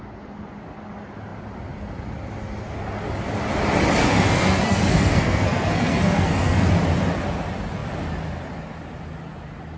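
Passenger train running through the station at speed. Its rushing noise, with a low hum underneath, swells over a few seconds, is loudest about halfway through, then fades as the train draws away.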